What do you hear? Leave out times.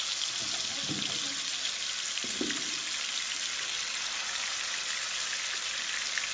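Marinated chicken pieces sizzling as they fry in hot oil in a frying pan: a steady, loud hiss.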